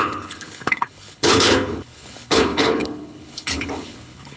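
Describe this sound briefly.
Split firewood knocking and clunking as pieces are loaded into a cast-iron stove's firebox.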